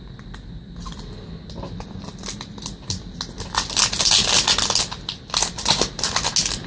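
Foil Yu-Gi-Oh! Magic Ruler booster pack wrapper crinkling as it is handled in the hands. It is quiet at first and grows into a dense crackling rustle from about three seconds in.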